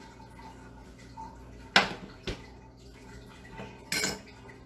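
Dishes and kitchen utensils knocking together as something is handled at the counter and fridge: a sharp clack about two seconds in, a lighter knock just after, and a brief rattle near the end.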